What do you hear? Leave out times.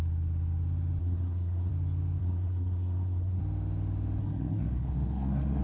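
GMC Sierra pickup's engine through a stainless 3-inch single catback exhaust, heard from inside the cab while driving: a steady low drone whose pitch shifts a couple of times.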